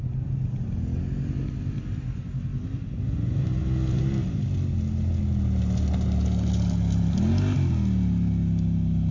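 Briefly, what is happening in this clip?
Off-road vehicle engines, a quad's and a side-by-side's, running close by.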